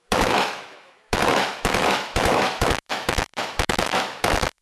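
AK-47 assault rifle firing, very loud: a single shot, then about a second later repeated bursts of rapid automatic fire with brief breaks between them.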